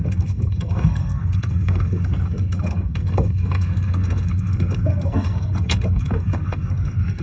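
Steady low hum of a fishing boat's engine, with scattered light clicks and taps.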